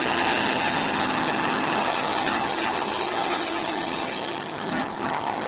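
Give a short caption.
Tatra 815 6x6 trial truck's diesel engine working hard as the truck crawls through deep mud, with a high whine that rises and falls.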